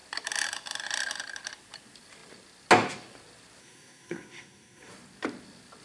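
Eagle oil can squirting oil onto a lathe's cross-slide screw, a squeaky hiss lasting about a second and a half. It is followed by one sharp metal clunk and then a few lighter clicks as the cast-iron slide parts are handled.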